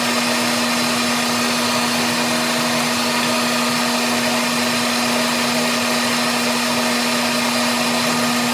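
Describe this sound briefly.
Metal lathe running steadily while turning an aluminium part with an insert cutting tool: a constant machine hum with one strong steady tone over an even hiss.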